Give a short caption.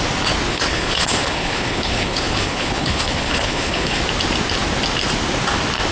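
A small cutter blade is worked into a styrofoam ball, giving faint, scattered crunching clicks.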